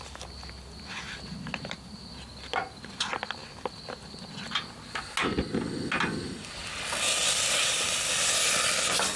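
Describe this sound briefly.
Pouch chili heating in a stainless steel pot on a portable butane stove.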